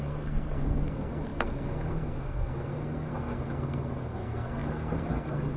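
Steady hum of a boat's electric trolling motor, its pitch rising and falling slightly as it holds position, over wind and water noise. A single sharp click sounds about one and a half seconds in.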